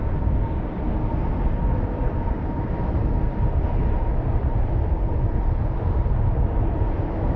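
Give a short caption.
Steady wind rush on the microphone and road noise from a moving bicycle.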